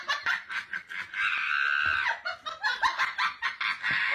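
A person laughing in quick repeated bursts, with one longer high-pitched held note of laughter about one and a half seconds in.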